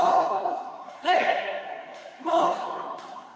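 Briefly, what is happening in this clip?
Table tennis ball clicks, irregular and scattered, from bats and tables.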